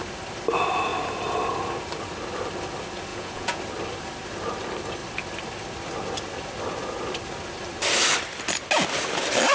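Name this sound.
sleeping bag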